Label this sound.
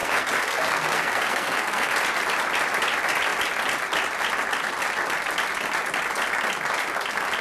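audience applause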